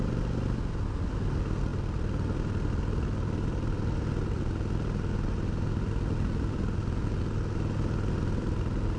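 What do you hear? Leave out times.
Harley-Davidson Heritage Softail's Evolution V-twin engine running steadily while the sidecar outfit is ridden.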